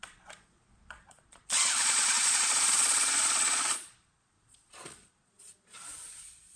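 Cordless drill-driver driving a wood screw down into a chipboard block, running for about two seconds and then stopping. A few small knocks from handling the block and screw come before and after it.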